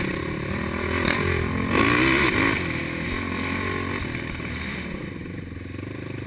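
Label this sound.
ATV engine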